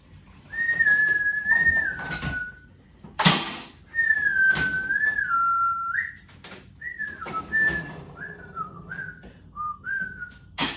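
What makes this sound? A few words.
whistling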